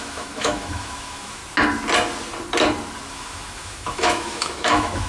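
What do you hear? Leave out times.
Shop press forcing a bicycle tube down into a 3D printed bending die.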